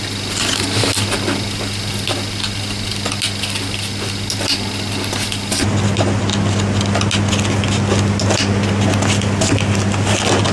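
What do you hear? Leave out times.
Irregular light clicks and taps of small plastic parts being handled and fitted together on a table.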